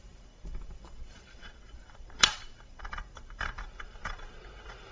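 Clicks and knocks of a small plastic pocket AM radio's case being closed and handled: one sharp click a little over two seconds in, then several lighter clicks and taps.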